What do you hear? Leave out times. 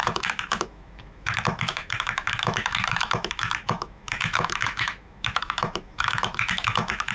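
Typing on a TU40 plastic 40% mechanical keyboard with Gateron Ink Box Black linear switches, XMI Cyrillic R keycaps, case foam, PCB foam and tape mod.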